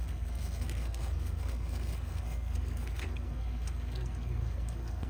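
Oil sizzling and crackling in a deep fryer, over a steady low rumble.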